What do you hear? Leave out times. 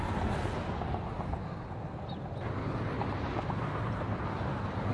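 Steady rush of passing highway traffic.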